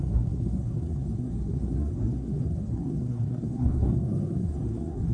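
Steady low rumble of a moving vehicle heard from inside the passenger compartment, with faint voices in the background.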